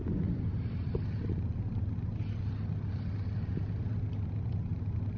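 Domestic cat purring close up, a steady low rumble, with soft strokes of a brush through its fur.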